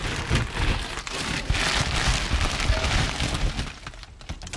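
Bubble wrap and plastic packaging crinkling and rustling as a bubble-wrapped RC transmitter is handled and lifted out of its cardboard box, dying down about four seconds in.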